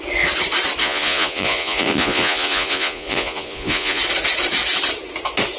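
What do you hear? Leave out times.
Paintbrush bristles rubbing PVA glue onto the raw chipboard cut edge of a kitchen worktop's sink cutout: irregular scratchy strokes with small clicks and taps, sealing the edge against water.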